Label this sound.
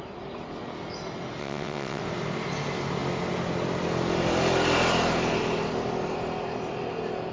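vehicle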